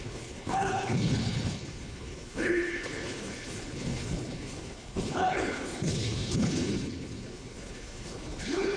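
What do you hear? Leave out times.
Aikido throws and breakfalls onto a padded mat.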